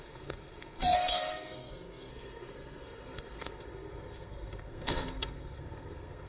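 An electric doorbell rings once about a second in: a bright chime whose high tones fade over a second or two, signalling someone at the front door. A short, lower thump follows about five seconds in.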